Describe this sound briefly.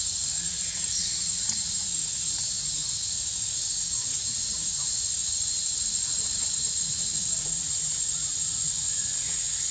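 Insects in the forest making a steady, high-pitched drone, with two sharp clicks.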